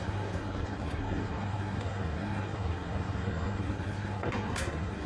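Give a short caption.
Steady low hum of kitchen machinery, with a few light clicks.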